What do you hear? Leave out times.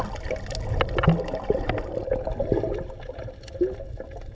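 Muffled underwater water movement heard through a diving camera's housing, with a constant low rumble and swishing.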